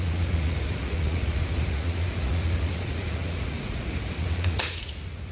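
Steady background hiss, broken about four and a half seconds in by one sharp snap of an airsoft rifle firing a BB.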